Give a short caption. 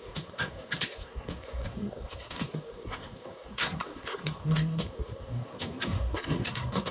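Small magnetic balls clicking irregularly as they are snapped onto a ball-built wheel by hand.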